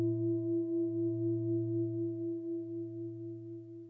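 Sustained ringing tone with a slow, wavering beat, fading away toward the end.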